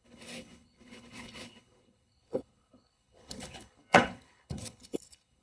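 A plastic ornament is pressed into a bed of aquarium gravel in an empty glass tank, and the stones rattle and shift. Then come a few sharp knocks: the loudest about three and a half seconds in, a smaller one half a second later.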